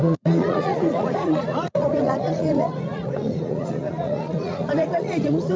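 Several people talking at once, unintelligible chatter close to a microphone, over a steady low hum. The sound drops out briefly twice.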